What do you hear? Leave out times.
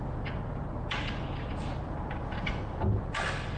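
Wooden aircraft parts knocking and clunking as they are handled and fitted on a wooden fuselage frame.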